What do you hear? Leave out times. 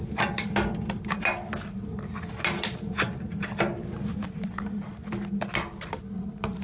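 Irregular metal clinks and clanks as the steel cover is handled and fitted back onto the feed opening of a welded steel rocket stove, over a steady low hum.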